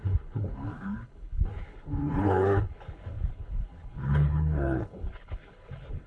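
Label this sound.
voices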